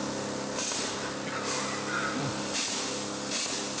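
Plasma cutter torch firing in about four short hissing bursts, roughly one a second, over a steady electrical hum from the unit.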